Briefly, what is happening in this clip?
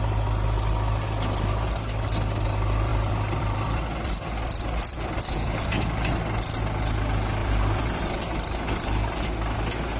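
Diesel engines of a Mahindra 585 DI tractor and a JCB backhoe loader running steadily.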